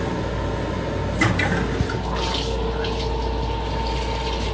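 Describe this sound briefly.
Water running from the faucet of an LIRR M7 railcar restroom and splashing into the sink, over the steady hum of the moving train.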